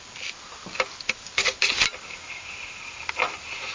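Sharp cracks and pops from a rat's bones breaking in the coils of a constricting red-tailed boa: several quick cracks a second or two in, the loudest about two seconds in, then one more near the end.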